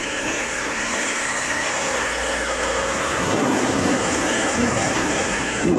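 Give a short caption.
Thunder from a lightning strike: a rumble that swells gradually.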